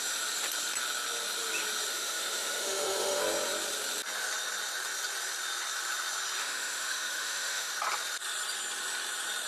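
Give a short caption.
A drill press runs steadily at a moderate level as its bit bores into a small wood block.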